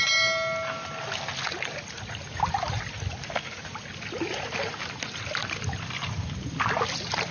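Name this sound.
water splashing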